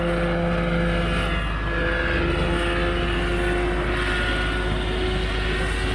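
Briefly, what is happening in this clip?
Electric-powered Bo 105 Superscale 800 model helicopter with a Hacker 12S motor in flight: a steady whine of motor and rotors.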